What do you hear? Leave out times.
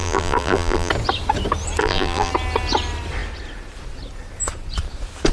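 Broody chicken hen clucking in a run of short repeated notes, with faint high peeps from her Temminck's tragopan chicks.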